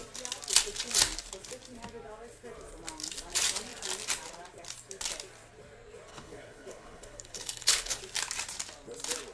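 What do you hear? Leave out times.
Foil Panini Revolution trading-card packs being torn open and handled, giving repeated bursts of crinkling and tearing foil.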